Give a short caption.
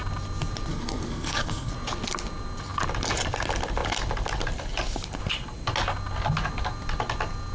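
Scattered light clicks and taps at an irregular pace, from small hard things being handled, over a faint steady hum.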